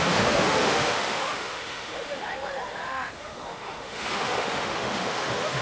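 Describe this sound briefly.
Small waves breaking on a sandy beach and washing up the shore.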